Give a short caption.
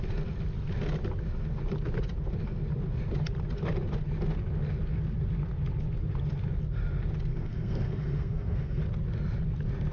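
Steady wind rumble on the microphone of a camera riding along on a cyclocross bike, with frequent small clicks and rattles from the bike jolting over rough ground.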